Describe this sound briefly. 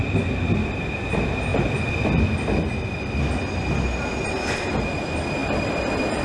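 Rubber-tyred Paris Métro train running into the station and slowing.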